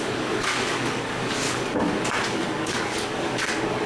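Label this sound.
knocks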